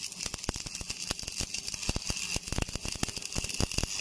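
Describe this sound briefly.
Stick (shielded metal arc) welding arc burning continuously with a dense, irregular crackle and sizzle as an electrode runs a bead along 3 mm steel, the old machine set to high amperage.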